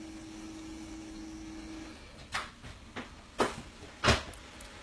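A faint steady hum that stops about two seconds in, followed by four short light knocks or clicks, like small objects being handled.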